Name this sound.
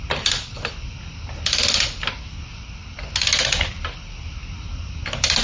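torque wrench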